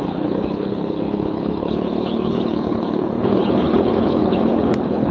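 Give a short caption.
Indoor rental go-kart's engine heard from the driver's seat, running under hard throttle with its pitch climbing and falling as the driver accelerates and lifts.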